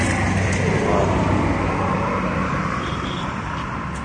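A passing motor vehicle's engine hum on the road, fading away.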